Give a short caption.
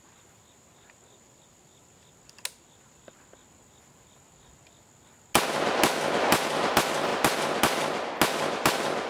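AR-15 rifle with a lightweight bolt carrier group, firing 68-grain rounds. A few handling clicks come first.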